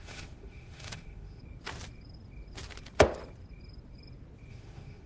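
Crickets chirping steadily, with soft steps about once a second and a single sharp knock a little past three seconds in.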